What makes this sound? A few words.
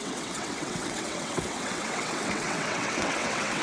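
stream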